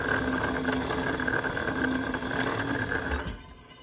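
Electric motor of a workshop machine running with a steady whine, then shutting off about three seconds in.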